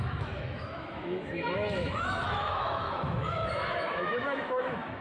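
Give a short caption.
A volleyball being hit and bouncing on a hardwood gym floor, heard as repeated dull thuds, mixed with the calls and chatter of players and spectators echoing in a large gymnasium.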